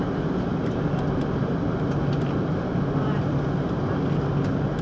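Cabin noise inside an Airbus A330-300 taxiing: a steady drone and rumble from the engines at low taxi power, with a few faint clicks and rattles.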